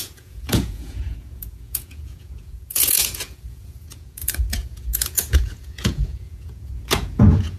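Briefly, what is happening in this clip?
Glossy cardboard trading cards being slid one at a time through a stack held in the hand: intermittent short papery swishes and small clicks, three of them louder than the rest.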